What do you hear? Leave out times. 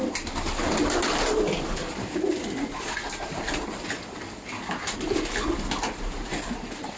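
A flock of Baku fighting pigeons cooing continuously, many overlapping low warbling coos, with scattered light clicks.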